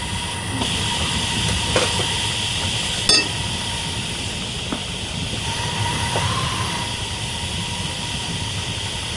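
A 5-inch gauge Double Fairlie live steam locomotive in steam, hissing steadily, the hiss growing a little louder about a second in. A single sharp click about three seconds in stands out, with a few fainter clicks around it.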